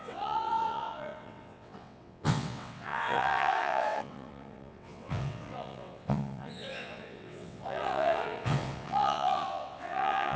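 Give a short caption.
Volleyball being struck by hands and forearms in play.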